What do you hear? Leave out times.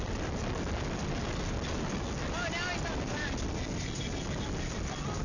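Motorboat running at speed under its outboard motor, with wind buffeting the microphone and the wake rushing, a loud, steady roar throughout.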